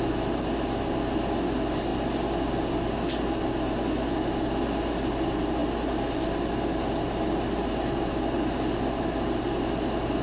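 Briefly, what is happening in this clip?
Steady running noise of a bus heard from inside the cabin: the engine and cabin machinery.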